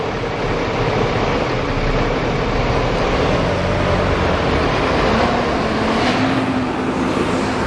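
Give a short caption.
Road traffic noise in slow city traffic, dominated by the steady engine of a double-decker bus running close alongside.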